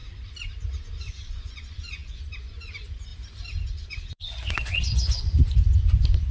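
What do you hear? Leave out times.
Small birds chirping over a low steady rumble.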